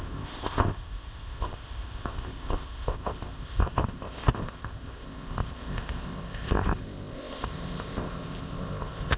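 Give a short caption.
Jet ski engine running at speed while the hull slaps and splashes over the waves.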